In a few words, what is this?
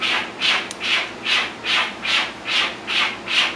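scratching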